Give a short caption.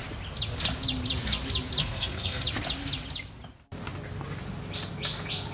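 Small birds chirping outdoors.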